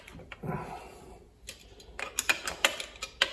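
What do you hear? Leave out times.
Irregular light clicks and taps of a screwdriver working small screws and metal parts on a milling machine head.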